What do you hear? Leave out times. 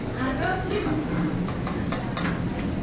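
Busy commercial kitchen.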